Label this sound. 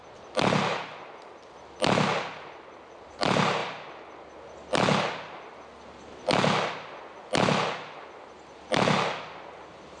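pistol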